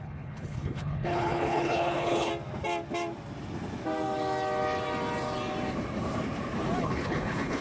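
Union Pacific diesel locomotive's multi-chime air horn blowing a long, a short and a long blast, the pattern that ends a grade-crossing signal; the last blast sounds lower as the locomotive goes by at speed. The heavy rumble and wheel clatter of the locomotives and freight cars rolling past continue under the horn and take over once it stops.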